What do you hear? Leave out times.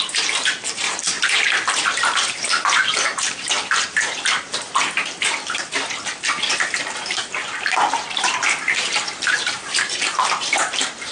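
Shallow bath water splashing and lapping in a bathtub as a bearded dragon paddles through it, many small irregular splashes.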